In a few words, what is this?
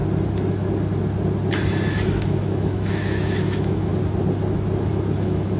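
bionic hand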